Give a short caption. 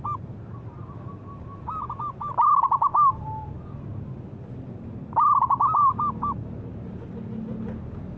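Zebra dove (perkutut) cooing.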